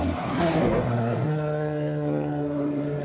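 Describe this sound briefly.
Fiat 124 Spider Abarth's 1.4-litre turbocharged four-cylinder engine revving up and down.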